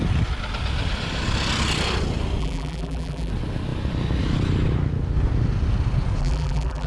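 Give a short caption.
Wind rushing over the microphone of a road bike rolling along asphalt, a steady low rumble.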